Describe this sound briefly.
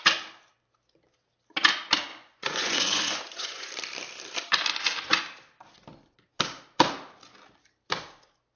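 A deck of tarot cards being shuffled by hand in several rustling bursts.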